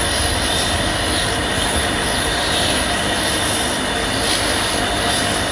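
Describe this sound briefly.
Small motor spinning a wooden bead on a steel spindle while sandpaper is pressed against the turning bead to smooth and polish it.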